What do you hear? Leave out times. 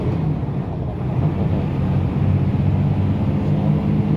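A moving road vehicle's engine and road noise heard from inside it.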